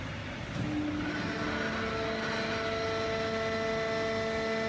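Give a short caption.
Automatic horizontal hydraulic baling press running.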